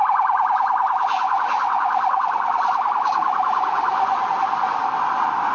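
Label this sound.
siren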